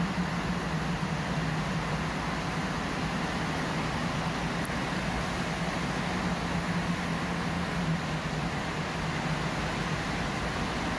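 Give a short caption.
A car driving through a road tunnel, heard from inside the cabin.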